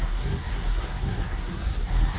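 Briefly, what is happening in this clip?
Heavy hurricane rain and wind on a car, heard from inside it, with a deep, steady rumble of wind buffeting the microphone.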